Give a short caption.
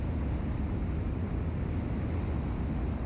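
Cessna 172 light aircraft in flight: the steady drone of its piston engine and propeller, mixed with wind rushing over a wing-mounted camera's microphone.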